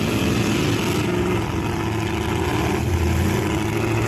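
Demolition derby pickup trucks' engines running and revving as the trucks push against one another.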